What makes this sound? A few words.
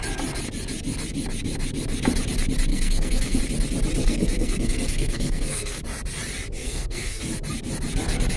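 tissue rubbing paper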